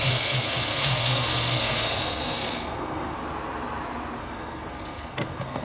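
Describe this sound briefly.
Clockwork wind-up robot toy: its key is turned with a run of ratcheting clicks.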